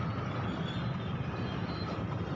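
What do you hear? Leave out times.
Motorcycle engine and the surrounding city traffic running steadily, with a steady high whine throughout and short high beeps now and then.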